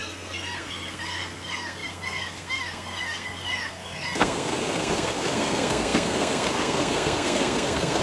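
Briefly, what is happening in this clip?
Many small birds chirping repeatedly over a low steady hum.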